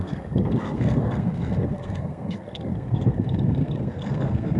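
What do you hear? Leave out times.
Mountain bike rolling over a rough dirt and gravel trail: an uneven rumble of tyres on the ground with scattered rattles and clicks from the bike, and wind on the microphone.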